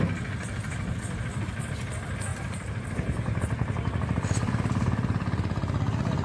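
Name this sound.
engine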